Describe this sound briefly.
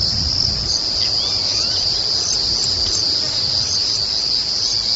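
A steady, high-pitched chorus of insects shrilling without pause.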